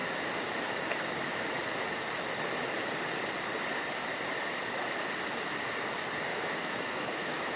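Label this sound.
crickets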